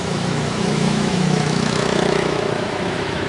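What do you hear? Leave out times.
Small motorcycle and scooter engines running close by in street traffic, over a steady rushing noise of wind on the microphone from riding.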